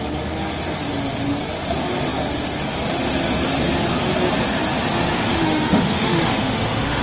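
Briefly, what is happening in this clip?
A motor vehicle's engine running steadily under a loud rushing noise, its pitch rising and falling as the revs change.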